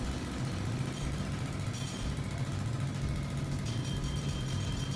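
Pneumatic rock drill on a column mount, running continuously and very loud.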